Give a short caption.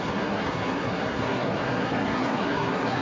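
Box fan running as a DIY evaporative cooler: a steady rush of air with a faint motor hum.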